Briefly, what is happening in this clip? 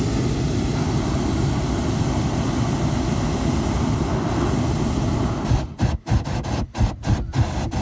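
Hot air balloon's propane burner firing overhead with a loud, steady rush.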